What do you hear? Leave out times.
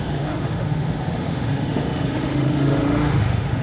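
Busy market-street traffic: motorcycle rickshaw and motorbike engines running steadily, with occasional horn toots.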